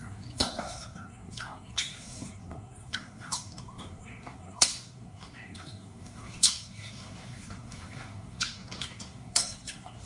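Close-up chewing of fried pork ribs, with wet smacks and crisp crunches at irregular moments about one to two seconds apart. Near the end a spoon clinks and scrapes on a ceramic plate.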